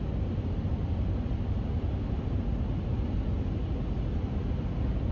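Steady engine and road noise inside the cab of a Ford E250 van cruising at a moderate highway speed.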